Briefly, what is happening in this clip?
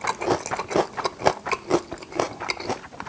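Close-miked crunching and chewing of crisp food: many quick, sharp crunches in rapid succession as a person bites and chews with the mouth close to the microphone.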